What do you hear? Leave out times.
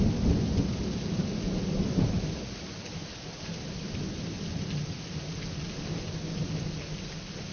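Steady rain falling during a thunderstorm.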